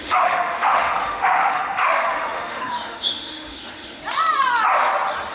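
Dog barking four times in quick succession, about two barks a second, then a higher rising-and-falling yelp a little past four seconds in.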